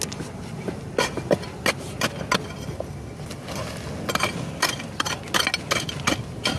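A flat metal hand digging tool striking and scraping into dry, stony clay soil, with clods and gravel breaking loose. It makes a run of sharp knocks and scrapes, a few spaced out at first and more closely packed in the second half.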